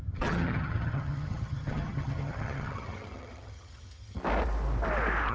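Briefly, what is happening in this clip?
Artillery shell explosions.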